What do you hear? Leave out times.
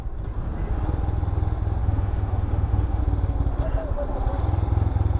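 Motorcycle riding along at a steady pace, its engine and the wind making a continuous low rumble.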